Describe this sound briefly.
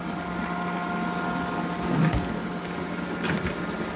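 A steady machine hum with a few level tones, broken by several short knocks and clicks.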